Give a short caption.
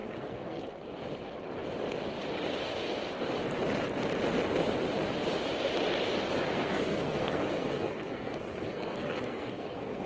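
Rushing wind on a goggle-mounted camera's microphone, with Vectorglide Butterknife skis hissing through deep powder on a downhill run.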